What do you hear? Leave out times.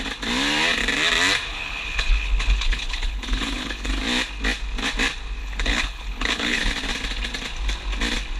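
Dirt bike engine revving up and falling back again and again as it is ridden hard along a rough trail, with knocks and rattles from the bumps over a steady low rumble on the microphone.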